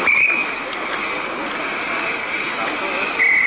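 Guard's hand whistle blown beside a waiting train: a short shrill blast just after the start, then a longer, slightly wavering blast near the end, the signal that the train is ready to depart.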